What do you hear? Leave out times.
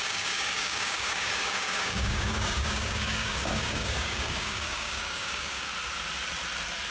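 Filet mignon steaks frying in butter in a skillet, a loud steady sizzle.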